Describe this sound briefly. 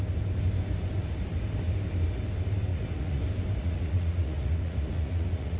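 Steady low hum with an even hiss over it, unchanging throughout: the ambient machinery noise inside an aircraft cargo hold.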